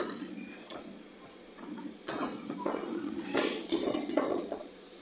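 Metal wing corkscrew and glass wine bottle being handled while opening the wine: a series of short clicks and clinks, most of them bunched together past the middle.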